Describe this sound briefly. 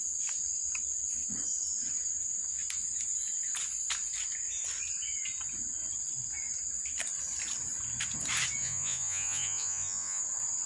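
Kittens eating shredded meat from a plastic tray, with many small wet chewing and smacking clicks, over a steady high insect drone and a few bird chirps.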